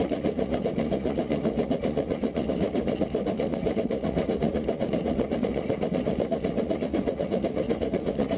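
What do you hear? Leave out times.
Beyer Peacock 2-4-0 tank locomotive Loch chuffing in a rapid, steady rhythm of exhaust beats as it works hard up a 1 in 65 gradient.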